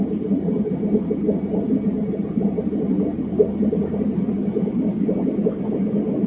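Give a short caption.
Steady low rumble and whir of aquarium aeration, air bubbling through sponge filters in fish tanks, with a faint steady high whine above it.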